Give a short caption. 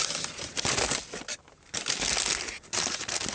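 White paper bakery bag crinkling and rustling as a pie is unwrapped from it by hand. The rustling comes in spells.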